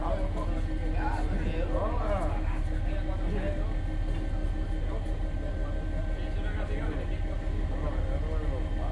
Fuengirola, España - Llega el primer barco con sardinas / First boat arrives with the sardines
Llega el primer barco con sardinas y los subasteros discuten sobre el precio y la cantidad / First boat arrives with the sardines and people discussing about the price and quantity
Fuengirola, Spain, July 2012